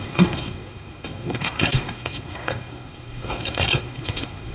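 Trading cards being handled: a few faint, short scrapes and taps as cards are picked up, slid and set down. The clearest is about two seconds in, with a pair near four seconds.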